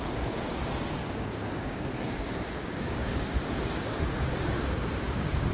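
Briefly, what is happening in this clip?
Ocean surf breaking and washing white over coastal rock ledges, a steady rush of water with gentle swells, with wind buffeting the microphone.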